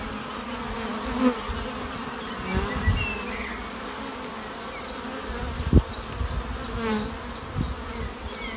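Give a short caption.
Honeybees buzzing around a hive entrance: a steady hum of many bees, with single bees flying close past and a few brief low rumbles on the microphone.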